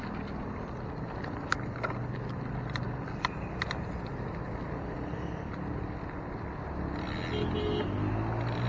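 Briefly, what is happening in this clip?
Wind and road noise on a camera mounted to a moving bicycle, with motor traffic running nearby and a few sharp clicks from the bike.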